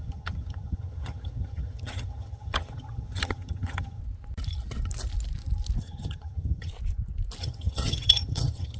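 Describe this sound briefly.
Footsteps on a stony, gravelly mountain path, many irregular scuffs and clicks of shoes on loose rock, over a low rumble of wind on the microphone.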